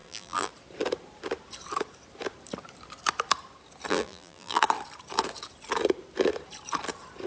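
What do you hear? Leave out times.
Clear ice pop on a wooden stick being bitten and crunched between the teeth in quick, sharp bites.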